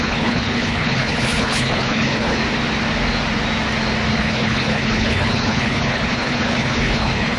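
Steady background hum and hiss with a constant low tone, broken by a few faint light clicks.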